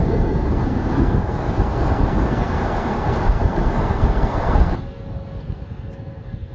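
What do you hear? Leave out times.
Jet noise of the MC-21-300 airliner's two turbofan engines at takeoff power as it climbs away.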